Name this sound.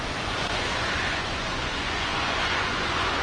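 rocket engine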